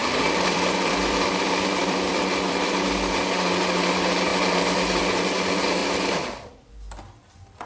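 Hand-held stick blender running at a steady speed in a tall jar, blitzing chimichurri herbs and vinegar to a fine mince. It switches on at the start and cuts off after about six and a half seconds.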